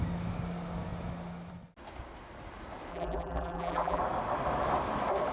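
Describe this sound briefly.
Class 170 Turbostar diesel multiple units: first a unit's diesel engines running with a steady low hum while its wheels squeal faintly on the curved track.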